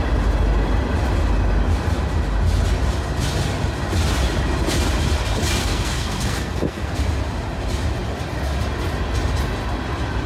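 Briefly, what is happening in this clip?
Freight train rolling slowly past: the low rumble of the CN diesel locomotives eases off as the covered hoppers and tank cars follow.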